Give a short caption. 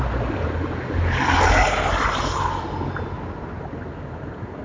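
A vehicle passing, its rumble fading away.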